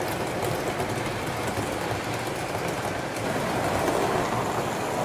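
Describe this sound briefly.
HO scale model trains running on a layout: a steady rolling rattle of wheels on the rails with the hum of the locomotive motors.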